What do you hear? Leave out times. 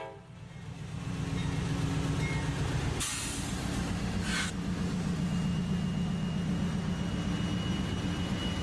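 CSX freight train with GE AC6000CW and AC4400CW diesel locomotives.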